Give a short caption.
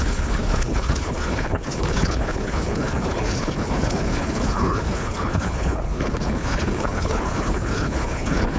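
A mountain bike descending a rough dirt trail, heard from a bike- or rider-mounted camera: tyres running over dirt, roots and rocks, with constant rattling and knocking from the bike over the bumps and wind rumbling on the microphone.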